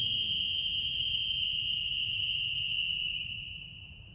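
A whistle blown in one long, shrill blast that starts suddenly, holds steady and then dies away over the last second or so: a last-resort call for rescue.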